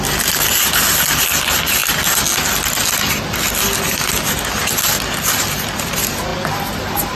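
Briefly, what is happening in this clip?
Paper wrapping on a small bouquet crinkling and rustling as it is pressed and adjusted by hand.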